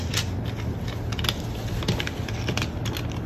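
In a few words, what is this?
cockatoo claws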